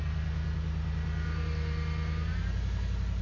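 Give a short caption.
Ford Raptor pickup's engine working over a rough off-road track, its pitch rising and falling again and again as the throttle is worked.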